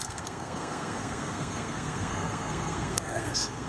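Steady low rumble of road and engine noise heard inside a car's cabin as it moves slowly in traffic, with a few faint clicks near the start.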